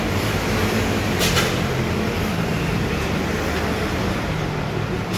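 Steady rumble and hum of street background noise at a food stall, with two short clicks, one about one and a half seconds in and one about five seconds in.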